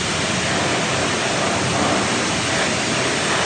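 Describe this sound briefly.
High-pressure spray wand of a self-service car wash blasting water onto a foamed car's bodywork: a steady hissing rush that swells and eases a little as the jet moves over the car.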